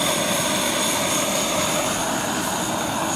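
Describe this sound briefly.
Handheld blow torch flame hissing steadily as it is swept over wet acrylic pour paint.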